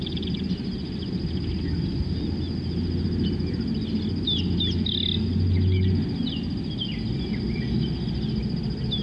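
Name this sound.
insects and birds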